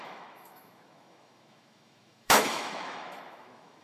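A single 9mm pistol shot from a Glock 26 fired offhand about two and a half seconds in, its report fading over about a second and a half. At the start the report of the previous shot is still dying away.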